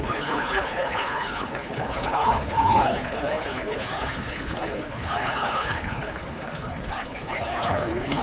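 People talking near the microphone over a background of crowd chatter.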